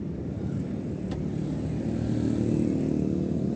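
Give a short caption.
Motorcycle on the move in city traffic.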